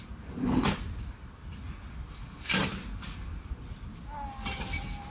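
Two sharp clacks about two seconds apart, with a faint, steady high tone coming in near the end.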